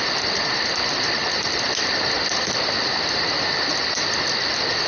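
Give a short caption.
Wood fire crackling in a fireplace, with irregular sharp snaps and a few louder pops, over a steady high-pitched ringing tone.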